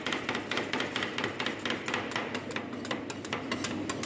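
Two metal spatulas chopping and scraping ice cream mix on a steel cold plate: rapid, irregular metallic clacks, several a second.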